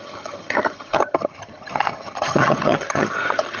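Handling noise: light rustling with a few sharp clicks and knocks, the loudest about a second in.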